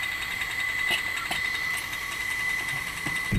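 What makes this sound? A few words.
washing machine tub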